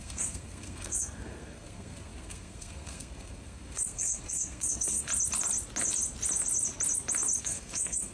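Short, high-pitched squeaks from a small object that a cat is clutching and biting in its paws: a couple of single squeaks early on, then a rapid run of several squeaks a second from about halfway through.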